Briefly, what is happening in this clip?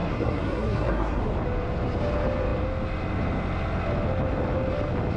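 Steady wind rush and road noise from riding a motorbike along a highway, heaviest in the low end and without a break.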